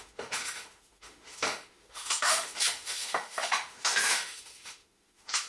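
Metal utensil clattering and scraping in a frying pan of chicken pieces: a run of irregular knocks and short scrapes, loudest from about halfway through to nearly the end.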